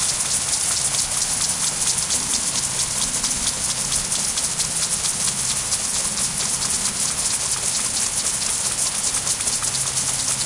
Impact Sprinklers on Potatoes
Impact sprinklers irrigating .6 m tall potato plants. This is a field recording taken in Idaho, USA, on July 20, 2021. Recorded with Tascam DR-05X.
potato-irrigation, sprinkler, impact-sprinklers-on-potatoes, field-recording, irrigation, impact-sprinkler